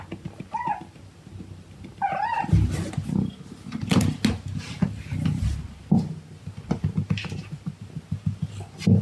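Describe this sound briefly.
Siamese cat purring.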